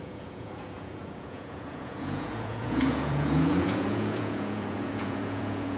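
Putzmeister concrete pump's engine: a rushing noise, then about two to three seconds in the engine note rises as it revs up and settles into a steady drone. It is working to drive concrete up the pipeline to the top of the tower. A single sharp click comes about five seconds in.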